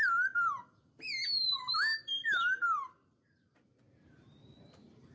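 Caged black-throated laughingthrush singing in its natural wild voice: a run of loud, clear whistled notes that swoop up and down, in a short burst and then a longer one, stopping about two and a half seconds in.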